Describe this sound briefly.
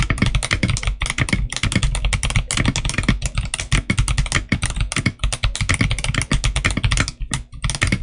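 Stock Machenike K500F 75% mechanical keyboard with tactile switches and translucent polycarbonate OEM-profile keycaps being typed on. A few scattered keystrokes.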